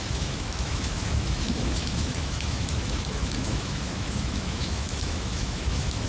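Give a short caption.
Steady, faint rainfall, with single drop hits ticking here and there through the even hiss.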